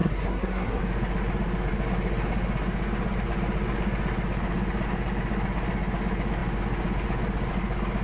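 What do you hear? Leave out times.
Fishing vessel's diesel engine running steadily: a deep, unbroken hum with several held tones above it, level and unchanging throughout.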